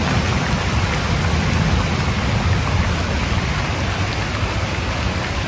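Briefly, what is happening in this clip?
Plaza water fountain splashing steadily: jets arcing back into the pool and water spilling over the basin's edge into the channel below.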